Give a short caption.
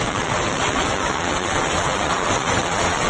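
Heavy rain falling steadily on trees and grass, a dense even hiss.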